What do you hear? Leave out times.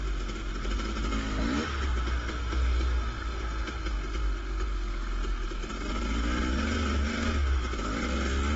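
Dirt bike engine revving up and down again and again as the bike picks its way along a trail, heard from a microphone mounted on the handlebars, over a steady low rumble.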